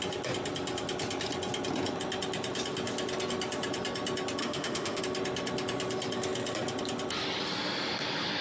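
Toaster oven's mechanical dial timer ticking rapidly and evenly as it counts down a 20-minute toast, with a faint steady hum under it and a couple of sharper clicks. The ticking cuts off abruptly near the end.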